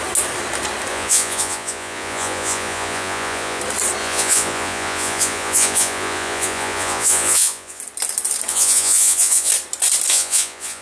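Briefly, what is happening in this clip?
Plastic shrink wrap on a smartphone box being cut with a folding knife and pulled off: scattered clicks and taps of handling.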